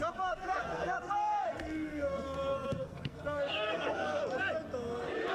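Spectators and players shouting as an attack nears the goal, many voices overlapping, with one long held shout about two seconds in.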